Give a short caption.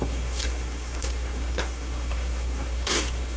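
Plastic takeout food tray being handled: scattered light clicks and taps.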